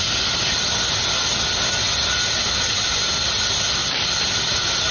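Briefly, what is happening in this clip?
Steady hiss of running workshop machinery.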